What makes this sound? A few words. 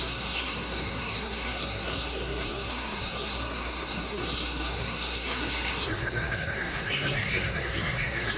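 birds and insects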